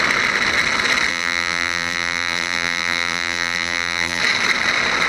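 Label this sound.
model airplane motor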